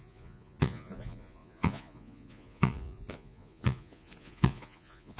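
Basketball bouncing on hard-packed dirt ground, about one bounce a second with a sharp slap each time, seven or eight times in all.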